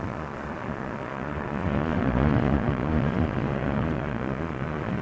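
Jet airliner engines rumbling steadily, mixed with crosswind gusting on the microphone. The rumble swells a little about halfway through.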